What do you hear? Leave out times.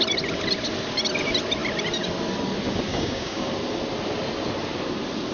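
Electric power awning on a motorhome extending: its motor runs with a steady whine and a rattle of clicks from the unfolding arms.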